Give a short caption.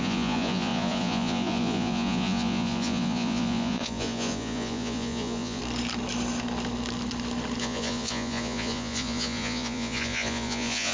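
Model train running on the track: a steady motor hum with the rolling rumble of the cars' wheels on the rails.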